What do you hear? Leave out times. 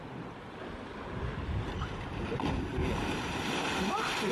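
A cliff diver hitting the sea from high up.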